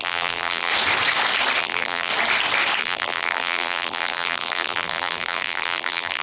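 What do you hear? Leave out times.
A large audience applauding steadily.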